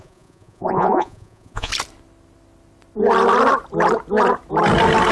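Throaty gargling with a voice sounding through it, comically put on for a gargling horse. It comes in short bursts, a couple early on and a longer, rougher run from about three seconds in.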